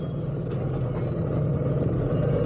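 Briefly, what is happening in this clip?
Slow street traffic heard from a motorcycle riding behind a truck.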